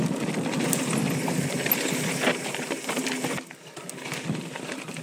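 Intense ACV mountain bike riding down a dry dirt singletrack: tyres crunching over loose dirt, with the chain and frame rattling and clicking over bumps. The noise drops briefly a little after three seconds in.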